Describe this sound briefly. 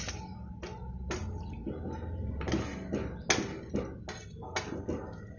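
A spoon stirring chicken curry in watery gravy in a stainless steel pan, scraping and knocking against the pan's sides and bottom in irregular clinks.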